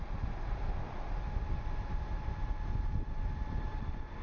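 Heavy wind buffeting on the microphone from riding a Spark Cycleworks Bandit electric bike at about 36 to 38 mph under full throttle, with a thin steady whine from its electric drive motor.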